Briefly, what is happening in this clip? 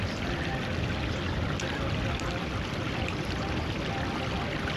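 Shallow creek running over rocks, a steady rush of water. A few sharp clicks of a balisong's handles knocking together as it is flipped stand out over it.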